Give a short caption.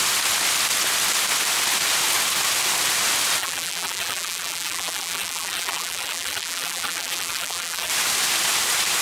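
Steady rain falling, an even hiss of many fine drops pattering on a surface.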